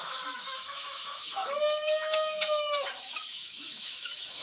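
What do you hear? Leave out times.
Barnyard chickens clucking on and off.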